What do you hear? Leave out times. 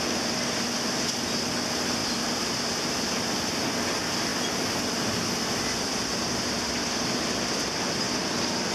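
Palm oil mill nut-recovery machinery running: conveyors, an elevator and their drive motors make a steady industrial din, with a high hiss over a low hum.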